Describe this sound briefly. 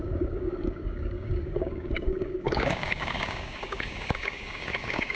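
Waterfall crashing down close by, water pouring and splashing onto the microphone in a steady hiss.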